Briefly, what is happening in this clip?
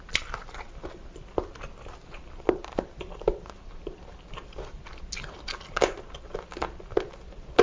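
Close-miked chewing of a mouthful of gimbap.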